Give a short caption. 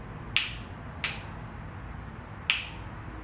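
Plastic handlebar on/off switch for an LED light bar being flicked on and off, sharp clicks mostly in pairs.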